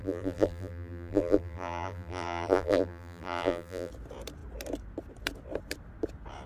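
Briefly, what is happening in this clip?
Meerkat giving a string of short, raspy calls, about half a dozen, from inside an upturned plastic tub, mixed with sharp clicks and taps on the plastic.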